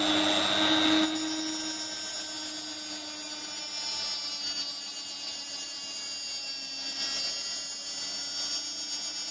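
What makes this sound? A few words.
angle grinder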